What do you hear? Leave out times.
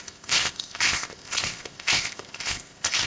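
Hand pepper mill grinding black peppercorns.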